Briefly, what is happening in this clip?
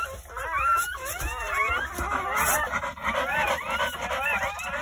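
Newborn Jindo puppies squealing and crying.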